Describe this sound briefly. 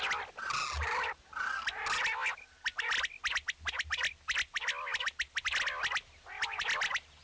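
Common quail calling from a recording made to lure quail: a dense run of loud, quick calls that repeat with only short gaps between them.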